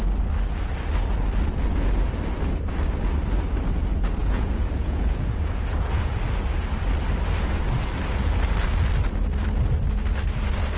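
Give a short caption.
Wind rushing over the microphone of a camera mounted on the roof of a moving car at road speed: a loud, steady low rumble and buffeting, with a faint steady hum underneath.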